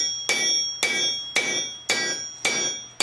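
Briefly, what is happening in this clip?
Hand hammer striking yellow-hot steel on a blacksmith's anvil, forging a hammerhead.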